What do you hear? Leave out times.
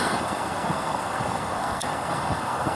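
A short breathy laugh.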